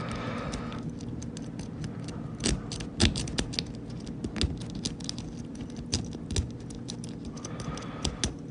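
A lock pick raking the pin tumblers of a New-Set 90mm brass block padlock under a tension wrench: a run of irregular small metallic clicks and scrapes, with a few louder clicks about two and a half to three and a half seconds in.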